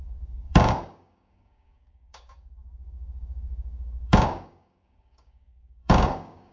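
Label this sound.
gunshot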